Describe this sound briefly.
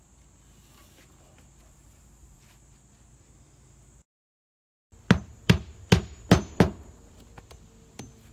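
Hand hammer driving roofing nails through asphalt shingles.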